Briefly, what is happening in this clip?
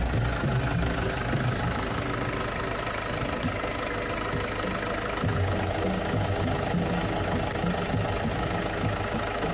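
Mazda MPV's WL-T 2.5-litre turbodiesel idling steadily with a diesel clatter.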